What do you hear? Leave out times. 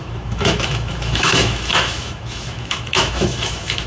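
Cardboard shipping box being opened: packing tape slit with a knife and the stiff flaps pulled back.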